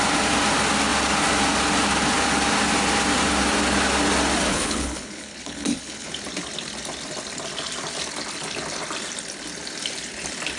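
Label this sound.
spin dryer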